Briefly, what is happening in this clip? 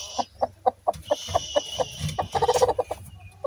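A broody hen clucking in a quick run of short notes.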